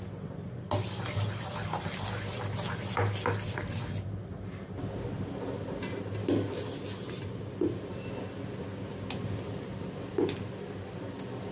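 A steel spoon stirring thick dal batter in a steel bowl, scraping and churning for a few seconds, with several sharp clinks of the spoon against steel spread through. Near the end the batter is spooned into a steel plate.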